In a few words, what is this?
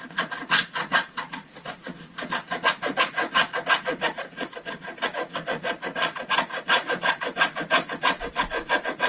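scratch stick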